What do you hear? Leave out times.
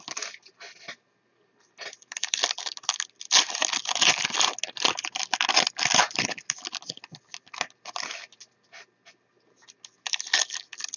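Foil trading-card pack wrappers (2019 Panini Contenders) being torn open and crinkled by hand, in three bursts of crackling, with quieter clicks of cards being handled in between.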